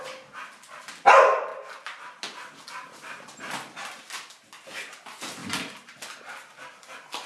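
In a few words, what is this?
dog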